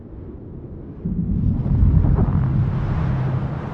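Snowstorm wind on a film soundtrack: a steady rush of wind that swells about a second in and carries a deep rumble beneath it.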